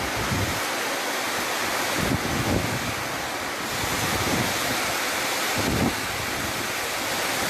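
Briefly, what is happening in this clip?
Torrential rain falling in a steady hiss, with gusts of wind buffeting the microphone now and then.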